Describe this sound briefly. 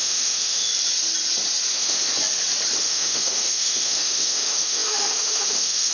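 Steam hissing loudly and steadily from the steam train while it rolls slowly along the platform.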